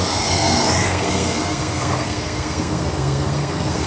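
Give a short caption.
UTO U921 camera quadcopter's motors and propellers whirring in flight, the pitch rising and falling as it is throttled and steered, with a few swooping passes.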